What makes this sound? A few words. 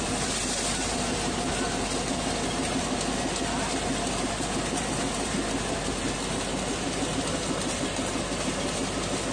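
rotavator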